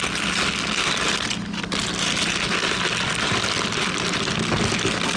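Clear plastic zip bags crinkling and rustling as hands rummage through them in a cardboard box, with a short lull about one and a half seconds in.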